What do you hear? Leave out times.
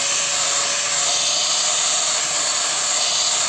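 Angle grinder running steadily with its disc pressed on the face of a steel C-purlin cutting blade: a steady motor whine under a continuous abrasive hiss. The blade is being ground level because it was jamming in use.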